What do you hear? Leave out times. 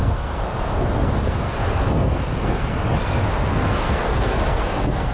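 Wind buffeting the microphone, loud and steady, over surf washing on the beach.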